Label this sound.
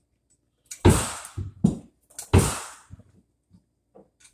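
knocking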